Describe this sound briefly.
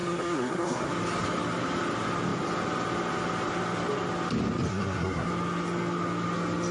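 Hydraulic iron-chip briquetting press running: a steady hum from its hydraulic power unit.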